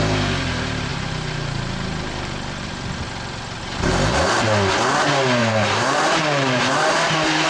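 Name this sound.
car exhaust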